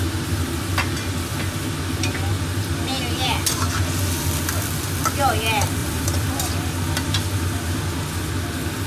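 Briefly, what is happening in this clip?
Tofu cubes sizzling in a wok of oil and sauce while a ladle stirs, with a few clinks of the ladle against the pan and short squeaky scrapes, over a steady low hum.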